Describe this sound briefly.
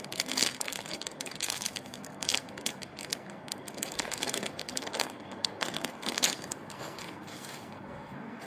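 Clear plastic bag crinkling irregularly as hands squeeze and turn a foam squishy toy sealed inside it.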